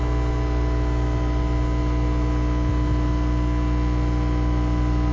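Steady electrical mains hum: a low drone with a stack of steady higher tones over it, unchanging throughout.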